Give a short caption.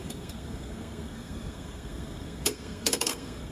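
Light metallic clinks of metal tools or parts being handled: a few faint taps.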